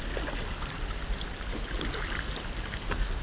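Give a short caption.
Kayak paddle strokes dipping and swishing through calm water with light splashes, over wind rumbling on the microphone.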